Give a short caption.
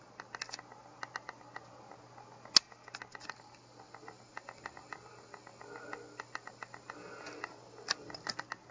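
Camera handling noise while the lens zooms.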